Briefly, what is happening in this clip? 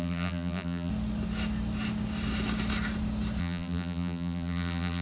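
Graphite drawing pencil scratching across paper in many short strokes, over a low steady hum.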